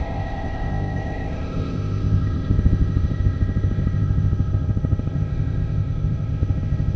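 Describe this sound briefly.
Helicopter rotor and turbine running steadily in flight, heard from inside the cabin: a loud, fast low beat from the blades under several steady whining tones.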